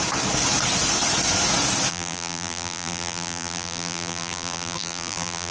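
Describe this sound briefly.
Battered duck tenderloin strips deep-frying in hot oil in a frying pan.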